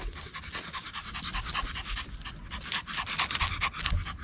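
Yorkshire terrier panting in short, quick breaths.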